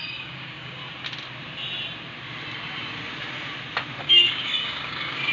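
A few light clicks and knocks of wires and parts being handled inside an opened inverter welding machine, the loudest about four seconds in, over a steady background hum.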